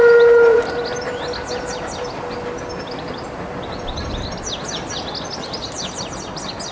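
A train whistle sounding one steady note that cuts off about half a second in, then birds chirping and singing over a light outdoor hiss.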